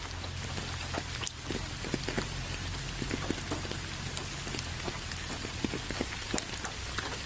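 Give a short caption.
Steady rain falling: a constant hiss with many separate drop taps scattered through it.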